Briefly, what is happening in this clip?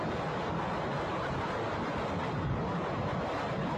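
A ship's anchor chain running away out through the windlass and hawse pipe, a loud continuous rattling clatter of the links: the chain has got loose during anchoring.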